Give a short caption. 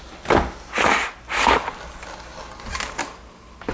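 Cardboard box and packing being handled as chainsaw parts are lifted out: irregular rustles, scrapes and light knocks.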